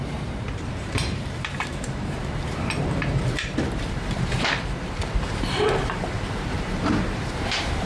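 Hand tools on the steel engine mount bolts of a Harley-Davidson Sportster: scattered, irregular metal clinks and knocks as the mount hardware is worked loose, over a steady low hum.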